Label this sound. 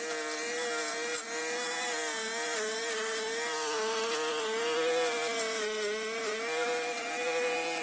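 two-stroke engine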